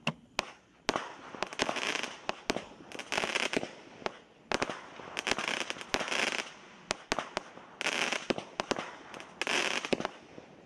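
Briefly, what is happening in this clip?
A Spook Fireworks 'Flaming Fireballs' 16-shot barrage cake firing shot after shot.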